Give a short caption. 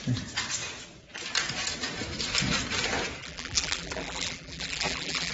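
A red-nose American pit bull terrier eating dry kibble from a metal bowl: irregular crunching and chewing with light clinks against the bowl. A few short low sounds come through the chewing.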